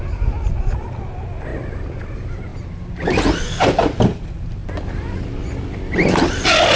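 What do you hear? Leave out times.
Redcat Landslide 4S electric RC monster truck driving, its motor whining on and off, with several short loud bursts of clatter and scrabbling as it throttles and bumps over the dirt.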